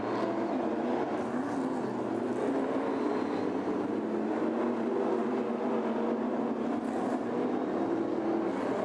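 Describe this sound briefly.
A pack of BriSCA F1 stock cars' V8 engines racing around a shale oval. Several engines overlap in a continuous loud drone that rises and falls in pitch as the cars accelerate out of the bends and pass.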